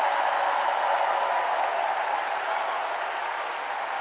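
Large arena crowd cheering and applauding, a steady roar that slowly fades.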